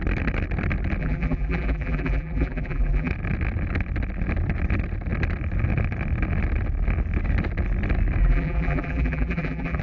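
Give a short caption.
Power Wheels ride-on toy car driving over asphalt: its electric drive motors and gearboxes whine steadily over the low rumble of hard plastic wheels on rough pavement.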